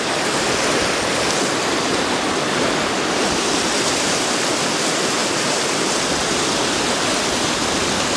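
Small river rushing steadily over rocky rapids close by, an even white-water rush.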